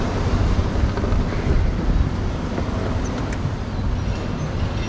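Car driving along city streets: steady road and traffic noise, strongest in the low end, with no distinct events.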